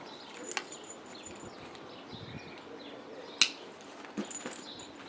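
Rustling and several sharp clicks as the straps, buckles and pouch of a nylon backpack are handled and fastened; the loudest click comes about three and a half seconds in. Birds chirp faintly in the background.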